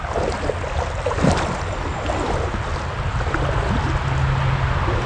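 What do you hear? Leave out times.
Creek water sloshing and swishing around someone wading in a shallow stream, with some brush rustling.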